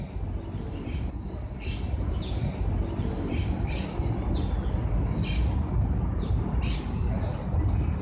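Birds chirping: short, high chirps repeated about once or twice a second, over a steady low rumble.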